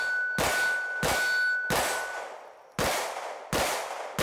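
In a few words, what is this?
pistol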